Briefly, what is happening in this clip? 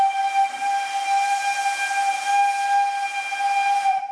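Two sharp knocks.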